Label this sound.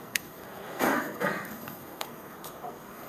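audience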